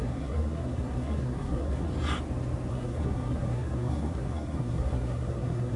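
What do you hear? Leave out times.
Steady low engine hum and road noise heard inside a slowly moving vehicle's cab.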